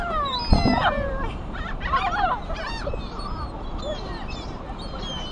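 A flock of gulls calling overhead: many overlapping cries that slide down and up in pitch, with a brief low thump about half a second in.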